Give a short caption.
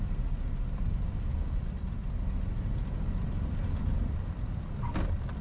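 Piper PA-38 Tomahawk's four-cylinder Lycoming O-235 engine and propeller droning steadily in the cabin through final approach and landing.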